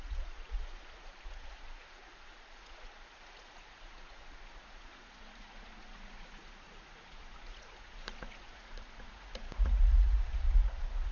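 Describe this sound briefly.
Creek water heard through an underwater camera housing: a muffled, steady wash of flowing water.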